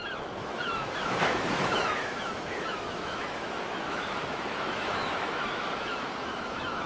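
Steady rush of flowing water with many birds chirping over it, fading in at the start and swelling briefly about one and a half seconds in.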